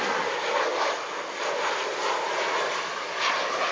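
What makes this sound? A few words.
jet airliner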